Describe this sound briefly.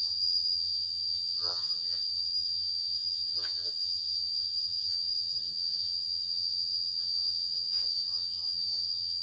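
Steady, shrill insect chorus holding two high, unbroken tones without a pause.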